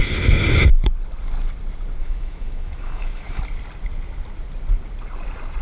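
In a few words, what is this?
fish splashing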